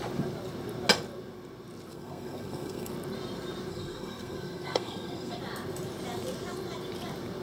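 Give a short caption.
Tableware clinking and tapping against a china plate during a meal.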